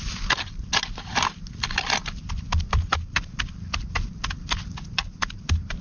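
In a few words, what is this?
hoe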